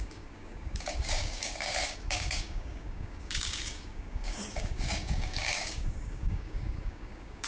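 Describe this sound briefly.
Small plastic pieces rattling and clattering as a toy plastic spatula scoops them from a plastic tub and tips them onto plastic toy plates, in a series of short, irregular clicks and scrapes.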